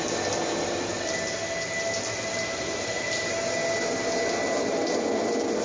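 Overhead rain shower running, water falling from the ceiling panel onto a tiled floor as a steady rushing hiss. A low hum comes in near the end.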